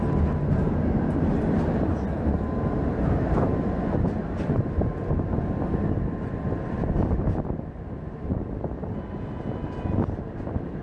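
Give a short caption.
Tram running along its rails, heard from inside the car: a steady rumble with clacks of the wheels over rail joints.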